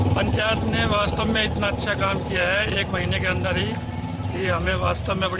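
A man talking, with a motor vehicle's engine running underneath as a low rumble that is loudest right at the start and then dies down.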